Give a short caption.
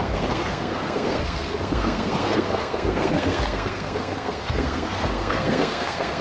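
Shallow stream water rushing and splashing over rocks, a steady even rush, with low wind rumble on the microphone.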